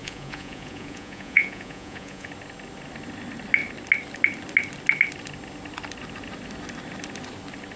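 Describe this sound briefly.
Samsung Galaxy SL smartphone's touchscreen click sounds as its screen is tapped.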